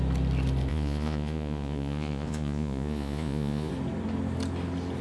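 A steady low hum from a motor or engine, easing off slightly toward the end, with faint chewing over it.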